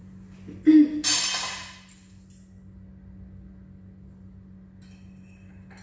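Kitchen utensils clattering: a loud, sudden clatter about half a second in that dies away over about a second. Near the end a metal fork clinks against a plate. A steady low hum runs underneath.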